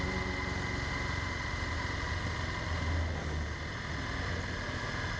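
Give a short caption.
Honda Varadero's V-twin engine running steadily under way, heard with a dense, even rush of road and wind noise.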